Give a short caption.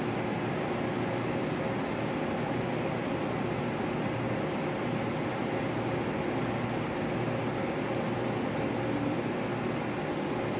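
Steady, loud drone of running ventilation machinery, with a few constant hum tones and no change in level.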